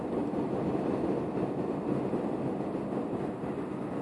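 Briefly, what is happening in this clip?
Steady jet airliner cabin noise beside a turbofan engine in flight.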